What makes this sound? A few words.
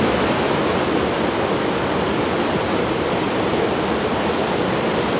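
waterfall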